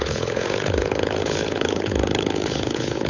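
Engine of a 40% scale L4 Grasshopper radio-controlled model plane running steadily as the plane flies past overhead.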